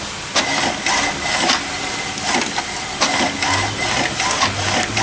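HP Ink Tank 315 inkjet printer printing a page: its mechanism runs with a string of irregular clicks, and a low motor hum comes and goes in the second half.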